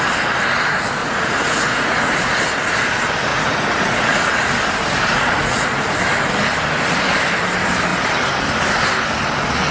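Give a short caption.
Diesel engine of a Volvo A25 articulated dump truck running steadily under load as it climbs a steep dirt slope.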